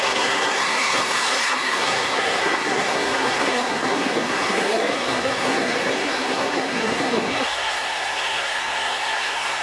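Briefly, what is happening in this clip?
USATC S160 2-8-0 steam locomotive moving slowly past at close range, hissing steadily from its open cylinder drain cocks.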